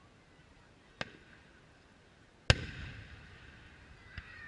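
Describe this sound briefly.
Fireworks display: aerial shells bursting with sharp bangs at irregular intervals.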